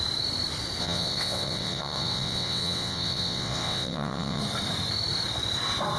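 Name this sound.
insects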